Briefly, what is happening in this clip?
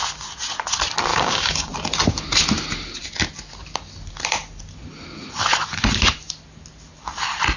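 Foil Pokémon booster pack being torn open and its cards handled and flicked through: quiet, irregular rustles, crinkles and small clicks.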